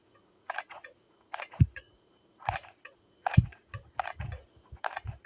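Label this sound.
glue gun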